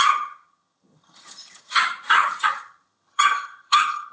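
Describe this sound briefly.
Yorkshire terrier barking: about a dozen short barks, mostly in quick pairs.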